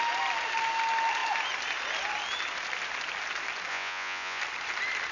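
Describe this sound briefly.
A large concert audience applauding.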